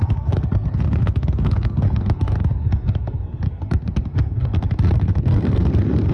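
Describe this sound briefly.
Fireworks display.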